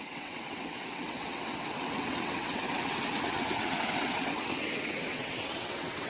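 Steady rush of a jungle waterfall and its stream, an even hiss of falling and running water that swells a little toward the middle.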